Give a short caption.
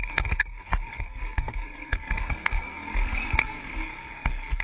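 Honda CRF450X dirt bike's single-cylinder four-stroke engine running under way on a rough trail, its pitch rising and falling with the throttle. Wind buffets the microphone, and frequent short knocks come from the bike jolting over rocks and ruts.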